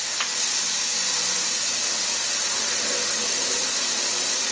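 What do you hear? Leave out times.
Meat-wrapped potato sticks sizzling in a frying pan.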